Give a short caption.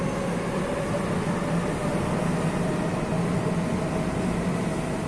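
Madrid Metro train at the platform, humming steadily.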